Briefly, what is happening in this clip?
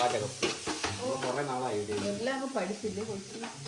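Sliced onions sizzling in oil in a large aluminium pot, stirred with a metal spoon that clicks and scrapes against the pot, with voices talking over it.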